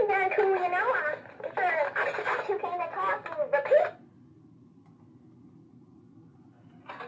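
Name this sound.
talking toy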